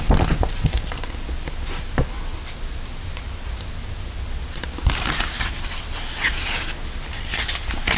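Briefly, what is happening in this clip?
Pages of a picture book being turned and the book handled: scattered paper rustles and light taps.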